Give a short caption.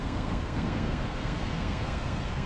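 Kvernufoss waterfall rushing steadily, a dense wash of falling water, with wind buffeting the microphone.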